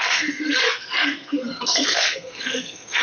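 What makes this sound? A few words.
spatula and wok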